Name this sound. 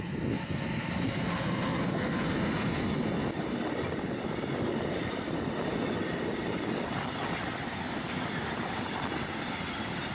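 freight train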